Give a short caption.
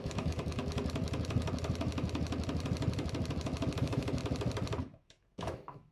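Embroidery machine stitching: a few short bursts of stitches.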